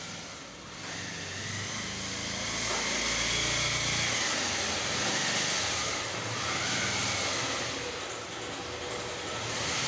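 Motor vehicle engine noise with a steady hiss, swelling to its loudest around the middle and easing off again.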